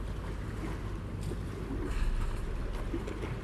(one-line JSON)
{"title": "Embarkation, Furore guard engine and sound of waves Saint-Nazaire, France - Pier Saint-Nazaire", "date": "2021-02-20 18:20:00", "latitude": "47.27", "longitude": "-2.20", "altitude": "6", "timezone": "Europe/Paris"}